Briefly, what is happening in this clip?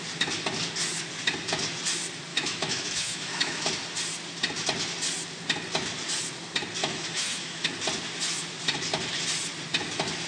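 Aluminium foil food-container making machine running.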